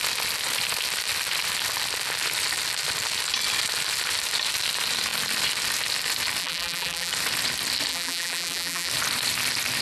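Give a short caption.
Food frying in hot oil in a pan.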